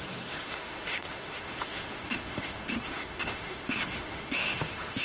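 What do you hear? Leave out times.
Digging bar with a metal tip knocking and scraping into hard, dry soil, an irregular series of short knocks and scrapes.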